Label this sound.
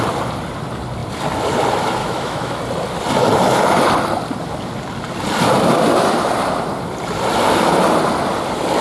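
ocean waves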